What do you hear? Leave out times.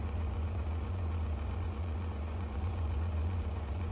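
Motor of an early-1980s Artic Breeze OF12 12-inch table fan running at a constant speed: a deep, steady hum with a rush of air from the blades.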